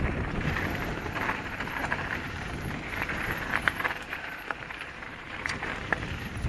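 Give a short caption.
Downhill mountain bike ridden fast over a dirt and gravel trail: continuous tyre rumble and wind on the microphone, with knocks and rattles from the bike over bumps.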